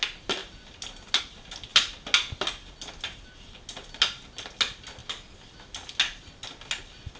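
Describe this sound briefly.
Hockey puck and stick blade clacking on a SuperDeker stickhandling trainer pad.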